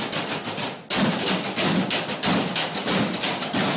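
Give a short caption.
Group of players drumming on galvanized metal trash cans with sticks: a loud, fast, dense run of hits on the metal, with a few short breaks.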